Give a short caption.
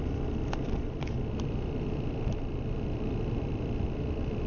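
Steady, loud rumble of a Beechcraft King Air 200 twin-turboprop on the move: engine, propeller and airflow noise.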